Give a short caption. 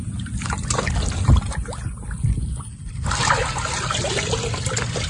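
Shallow water dripping, trickling and splashing as hands feel through it for freshwater clams, with many small splashes and a steady low rumble underneath.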